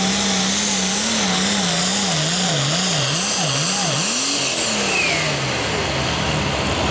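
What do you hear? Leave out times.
466-cubic-inch diesel engine of a Limited Pro Stock pulling tractor running flat out under the weight of the sled, holding a steady high pitch.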